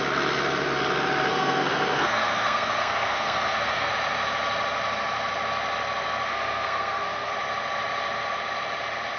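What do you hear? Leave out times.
New Holland tractor engine running steadily while it pulls a disc cultivator.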